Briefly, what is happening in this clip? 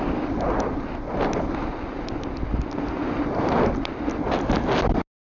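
Wind buffeting the microphone of a bicycle-mounted camera while riding, over steady road noise.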